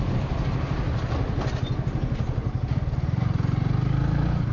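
Sport motorcycle's engine running at low road speed, a steady pulsing exhaust note that gets louder about three seconds in as the throttle opens.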